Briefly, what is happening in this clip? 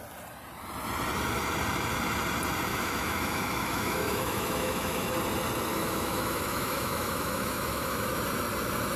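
A gas torch's flame: a sharp click.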